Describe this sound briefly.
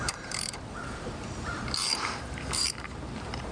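Hand ratchet wrench clicking and rasping in short strokes as it is worked on a seized diesel fuel injector.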